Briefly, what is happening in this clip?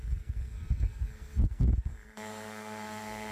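Small battery-powered handheld fan motors running with a steady whine.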